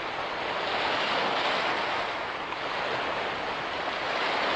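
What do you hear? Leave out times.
Small waves washing onto a shore.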